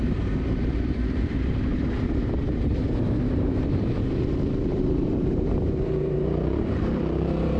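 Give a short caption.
Yamaha Ténéré 700's 689 cc parallel-twin engine running under way on a ride.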